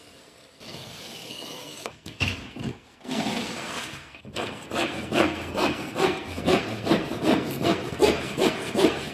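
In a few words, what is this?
saw and drill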